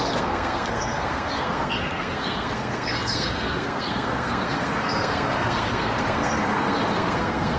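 Small birds chirping in short, scattered calls over a steady city street hum.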